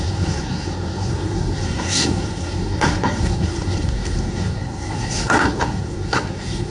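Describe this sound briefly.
Thick chicken, corn and capsicum filling sizzling in a stainless-steel pan over a high gas flame while a spatula stirs and scrapes through it, with occasional knocks of the spatula on the pan.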